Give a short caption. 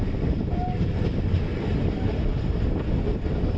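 Passenger train running on the rails: a loud, steady rumble of the coaches rolling along the track, with two brief faint high notes over it.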